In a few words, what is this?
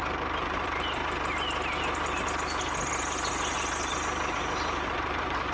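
tractor engine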